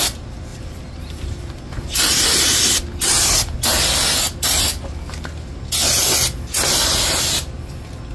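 Aerosol spray can hissing in about five short bursts as it is sprayed onto a brake caliper and wheel hub to clean it, followed by a faint click.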